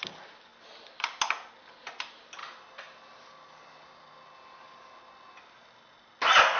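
2018 Yamaha Star Eluder's 1,854 cc air-cooled V-twin being started: a few clicks and a faint steady hum as the ignition is switched on, then about six seconds in the engine cranks, catches suddenly and settles into a loud, steady idle.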